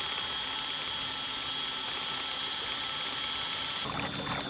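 Cordless drill on its high-speed setting spinning a drill-paddle propeller in the water, a steady high whine. About four seconds in the whine changes and water churning and splashing comes in.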